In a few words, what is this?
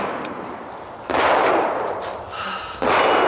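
rifle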